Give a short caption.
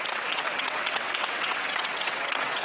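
Ringside audience applauding steadily, many hands clapping at once in a continuous patter.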